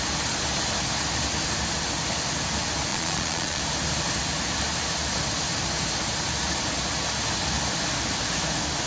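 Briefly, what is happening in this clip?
A large waterfall pouring into its plunge pool: a steady, even rush of falling water that does not change.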